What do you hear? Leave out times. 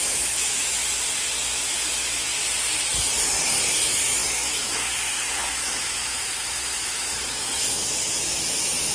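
Handheld hair dryer blowing steadily, a loud even rush of hot air through hair on a round brush.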